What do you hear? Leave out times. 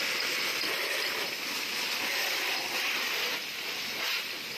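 Water from a hose spraying onto a motorcycle's plastic bodywork, rinsing it: a steady hiss and spatter that rises and falls slightly as the jet moves over the bike.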